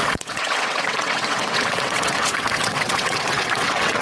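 Chicken curry bubbling at a boil in a large iron kadai over a wood fire, with a steady busy crackle of spattering. A single sharp click sounds about a third of a second in.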